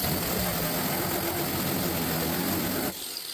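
Power sander run against the sheet-metal fender for about three seconds, then let go and spinning down near the end. It is knocking back the black marker guide coat so that the high spots in the dented panel show up.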